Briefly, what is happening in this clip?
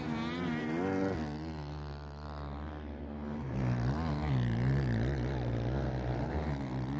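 Snowmobile engines running hard, their pitch wavering up and down as they rev. The sound grows louder and fades several times.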